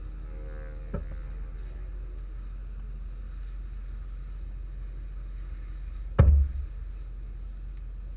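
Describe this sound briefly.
Steady low hum of an idling vehicle.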